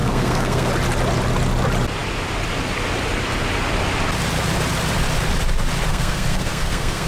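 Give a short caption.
Narrowboat diesel engine running steadily under a loud, steady rushing noise.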